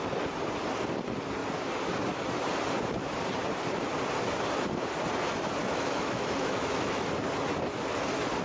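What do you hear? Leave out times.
Wind on the microphone: a continuous rushing noise that swells now and then.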